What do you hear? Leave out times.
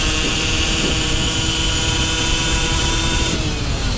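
2023 Sherco 125 Factory two-stroke supermoto engine pulling up through the gears, its pitch climbing in each gear and stepping down at each shift.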